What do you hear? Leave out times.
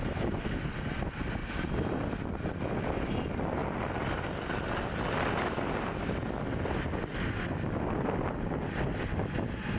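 Street noise from motorcycles and other vehicles running, a steady low rumble.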